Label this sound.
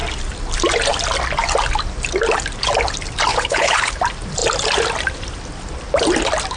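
water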